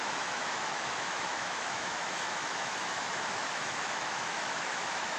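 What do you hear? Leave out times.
A steady, even hiss with no tones or knocks in it.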